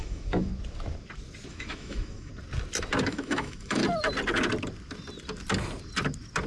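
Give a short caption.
Irregular knocks and clicks inside a canoe as things shift against the hull, with water lapping at the boat.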